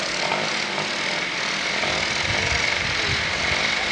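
Engines of small off-road quad bikes running as they ride across grass, with a low rumble that grows stronger about halfway through.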